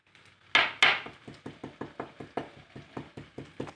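Rapid, even knocking of a kitchen utensil, about five knocks a second, starting with two louder knocks about a second in.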